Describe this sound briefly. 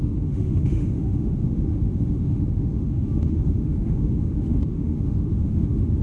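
Steady low rumble inside the cabin of a Boeing 737-800 climbing after takeoff: the noise of its CFM56 turbofan engines and the airflow, heard from a window seat over the wing.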